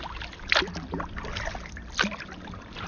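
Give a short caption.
Kayak paddling on a calm pond.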